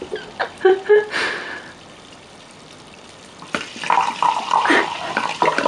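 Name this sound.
pouring water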